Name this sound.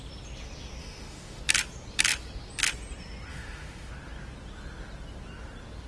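camera shutter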